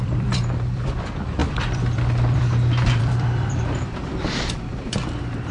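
Wheels of a cart loaded with cases rolling and bumping over wooden floorboards, with knocks and rattles from the load. A steady low hum, typical of store coolers, fades out about three and a half seconds in.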